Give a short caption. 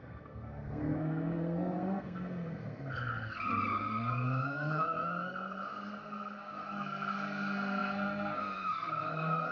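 A pickup truck spinning in circles on a tarmac skid pan.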